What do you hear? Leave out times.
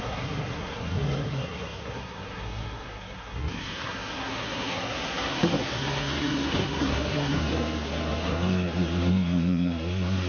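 Range Rover Sport and Jeep Wrangler Rubicon wading through deep water: engines working under load, with a steady rush and splash of water around the wheels.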